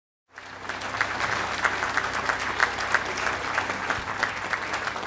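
Audience applauding, a dense run of hand claps starting about half a second in, with a low steady hum underneath.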